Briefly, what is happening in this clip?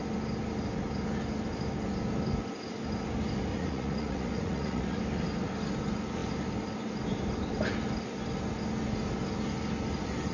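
Electric gear motor of a VFD speed-controlled khoya-making machine running its agitator at raised speed in an empty stainless steel pan: a steady mechanical hum.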